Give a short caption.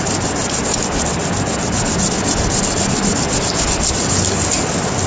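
A small piece of red brass being rubbed back and forth by hand on a sheet of sandpaper, a steady rapid scratchy rasping as its face is sanded flat.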